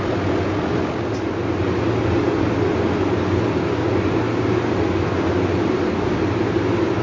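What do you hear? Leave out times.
A steady mechanical drone with a low hum underneath, unchanging throughout.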